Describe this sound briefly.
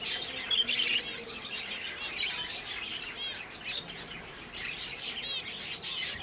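A cage of zebra finches chirping: many short, overlapping calls from several birds at once, continuous.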